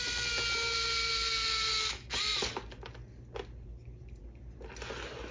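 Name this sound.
electric screwdriver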